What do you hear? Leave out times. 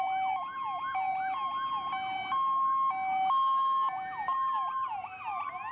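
Several emergency-vehicle sirens sounding together.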